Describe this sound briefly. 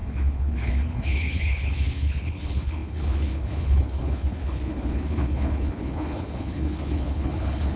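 Interior sound of an MTR M-Train (Metro-Cammell electric multiple unit) pulling away and gathering speed underground.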